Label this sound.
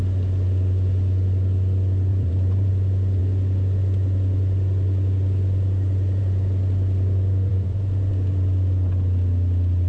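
car engine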